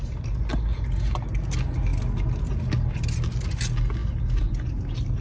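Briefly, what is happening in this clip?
Chewing of crunchy fried tripa (beef intestine) tacos: many faint, short crunching clicks, over a steady low rumble in a car cabin.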